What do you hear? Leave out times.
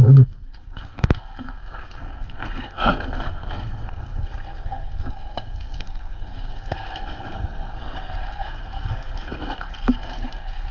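Sea water sloshing and gurgling around a free diver at the surface.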